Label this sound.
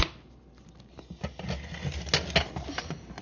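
plastic container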